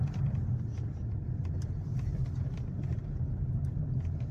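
Inside the cabin of a Toyota Camry Gracia with its 2.5-litre 2MZ-FE V6, driving slowly on a snowy road: a steady low engine and road rumble with light scattered ticks.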